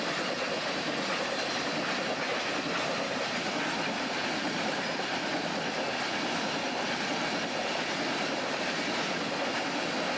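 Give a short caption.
Freight train of covered hopper cars rolling past close by.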